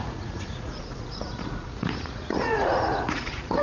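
Tennis rally: sharp racket strikes on the ball, a second or two apart. The two strikes near the end each come with a short falling grunt.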